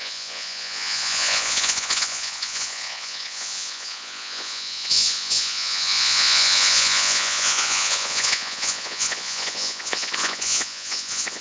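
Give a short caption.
Off-road motorcycle engines revving hard as riders pass close by.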